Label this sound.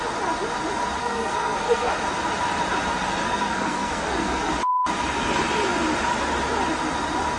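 voices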